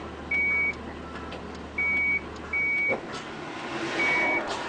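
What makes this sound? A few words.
reversing alarm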